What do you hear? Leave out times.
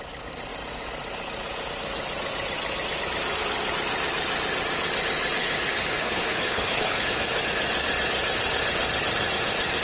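Toyota ist (NCP60) four-cylinder VVT-i petrol engine idling steadily, heard close up in the open engine bay.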